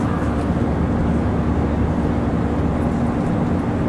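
Steady drone inside an airliner cabin: an even rushing noise with a low, steady hum running under it.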